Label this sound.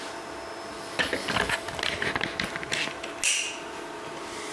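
projector fan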